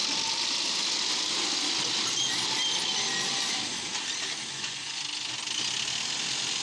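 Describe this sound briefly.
Backhoe loader's diesel engine running under load as the front bucket pushes and scoops soil, engine speed rising and falling.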